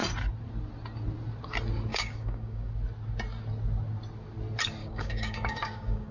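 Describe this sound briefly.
Scattered metal clicks and clinks as the old anti-rattle hardware clips are worked off a brake pad carrier bracket by hand.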